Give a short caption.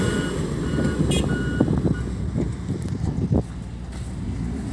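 XCMG motor grader's reversing alarm beeping at an even pace over the steady rumble of its diesel engine.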